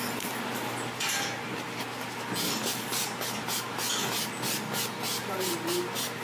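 A pump spray bottle of makeup setting spray misting in a rapid series of short spritzes, about three a second. Before that come a single click and a brief rustle.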